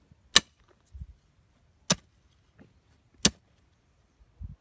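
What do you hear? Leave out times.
Metal garden hoe chopping into dry soil to dig a furrow.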